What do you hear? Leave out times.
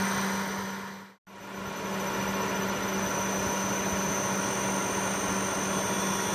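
Tribometer's electric drive motor running with a steady hum and hiss.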